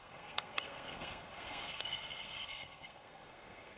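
Wind rushing over an action camera's microphone during a tandem paraglider flight, with three sharp clicks: two close together about half a second in and one about two seconds in.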